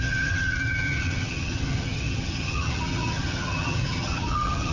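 Steady low background rumble with faint, scattered high chirps and whistles, including a brief clear whistle about a second in and a thin held tone in the second half.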